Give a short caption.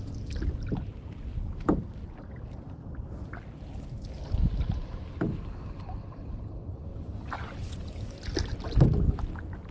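Canoe paddling.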